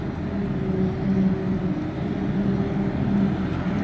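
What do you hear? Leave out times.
Claas Jaguar 870 self-propelled forage harvester running steadily at work, chopping a grass swath and blowing it into a trailer, with the tractor pulling the trailer alongside.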